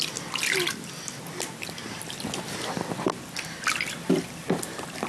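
Small water splashes and drips in a plastic infant bathtub as the baby moves in the water, scattered and irregular, with one sharp click about three seconds in.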